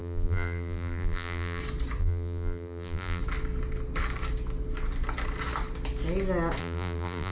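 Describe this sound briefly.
Kitchen scissors snipping through a plastic-wrapped pack of raw bacon, with the plastic crinkling and scattered clicks and knocks of handling, over a steady low hum.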